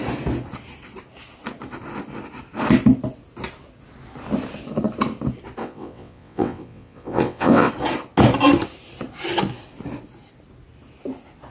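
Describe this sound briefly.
A cardboard box being opened by hand: the tuck flap rubbing and scraping against the cardboard, with scattered sharp knocks and taps.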